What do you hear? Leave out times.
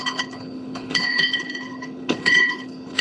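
Metal trampoline leg poles clinking together as they are handled and fitted, in four quick groups of clinks, each leaving a short bright metallic ring.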